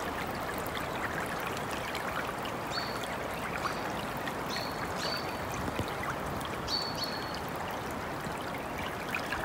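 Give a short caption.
River floodwater flowing steadily, swirling past the trunks of flooded trees in a faint, even rush. Birds chirp faintly now and then.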